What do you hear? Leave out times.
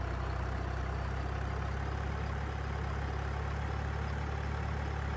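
Heavy truck engine idling steadily, a constant low rumble.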